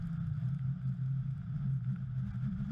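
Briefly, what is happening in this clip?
Strong wind buffeting a GoPro Hero3's microphone.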